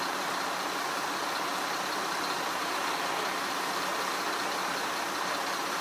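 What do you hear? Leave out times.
Fire trucks idling steadily, with faint voices.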